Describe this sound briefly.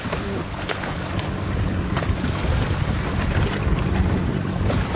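Motorboat engine running steadily under way on choppy sea, its low hum mixed with wind buffeting the microphone and waves splashing.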